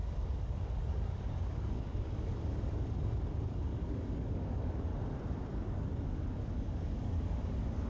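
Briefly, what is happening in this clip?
Boeing 737-800's twin CFM56-7B turbofan jet engines at takeoff thrust as the airliner lifts off and climbs away.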